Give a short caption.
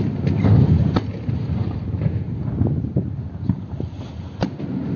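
Fireworks bursting.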